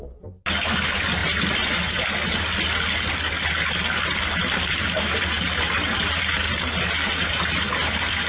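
Steady rush of running water splashing over a hard surface, starting suddenly about half a second in.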